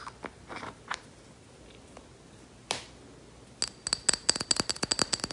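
Black plastic screw cap being worked on a small glass oil bottle: scattered small clicks and taps, one sharper click, then a quick run of rattling clicks for about two seconds near the end as the cap is screwed down.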